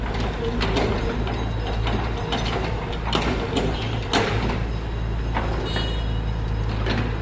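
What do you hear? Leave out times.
Komatsu excavator's diesel engine running steadily.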